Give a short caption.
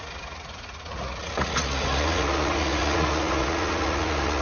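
Sonalika DI 60 RX tractor's diesel engine revving up and down again and again as it works to pull a loaded trolley through mud.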